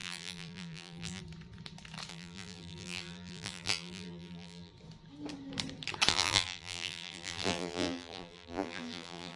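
Plastic bubble-gum packet crinkling in a child's hands as she opens it, many small crackles with a louder burst of crinkling about six seconds in.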